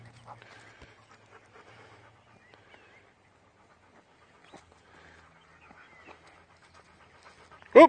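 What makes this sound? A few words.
dog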